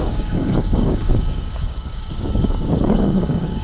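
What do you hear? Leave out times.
Quantum 2204 2300KV brushless motor spinning a Gemfan 6045 propeller on 3S, running at about half throttle.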